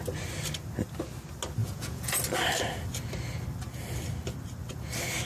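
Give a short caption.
Scattered light clicks and short rubbing noises from handling hand tools and parts under the vehicle, over a faint steady low hum.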